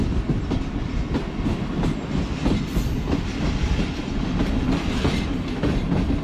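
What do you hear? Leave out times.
Kohat Express passenger train running along the track, its wheels clacking over the rail joints over a steady rumble.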